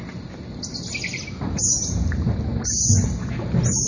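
Squirrel monkeys giving short, very high-pitched chirps, four calls about a second apart, the first falling in pitch.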